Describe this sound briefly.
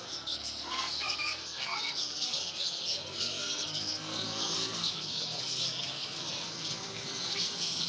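Many caged birds, cockatiels among them, chirping and squawking at once in a dense, unbroken din of short high calls.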